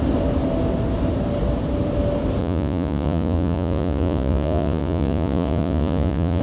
Carn Brea, Cornwall, UK - The Mast
Recorded on a windy day, beside a radio/telephone mast, the sound is the wind passing through it. I used a Tascam DR100.